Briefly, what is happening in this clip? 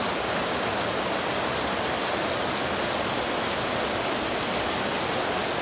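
Heavy rain falling steadily on a corrugated metal roof, with runoff pouring off the roof edge.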